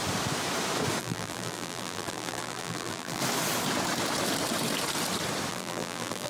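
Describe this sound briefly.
Bird wings flapping in two quick fluttering bursts.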